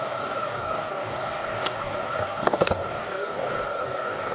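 Passenger train rolling away, its wheels clacking over rail joints: a single click, then a quick cluster of three or four about two and a half seconds in. Beneath them runs a steady drone.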